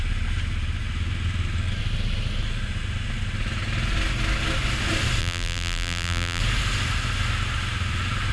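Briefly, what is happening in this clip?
ATV engine running steadily at low speed, with a hiss of water splashing up from the tyres as it drives through a flooded, muddy trail.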